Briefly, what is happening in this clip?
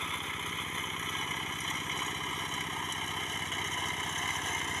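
Walk-behind two-wheel hand tractor with a rotary tiller.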